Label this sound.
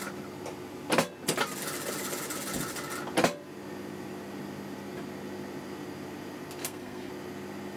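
sewing machine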